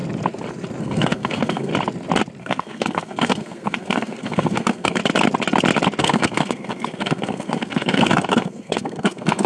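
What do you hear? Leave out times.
Mountain bike rattling and clattering over bumpy grass and dirt, picked up by a phone in a waterproof case on a handlebar mount.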